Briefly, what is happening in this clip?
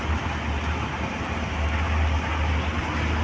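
A heavy engine runs steadily with a low hum.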